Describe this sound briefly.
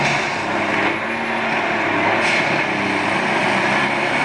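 Queensland sugar-cane train running.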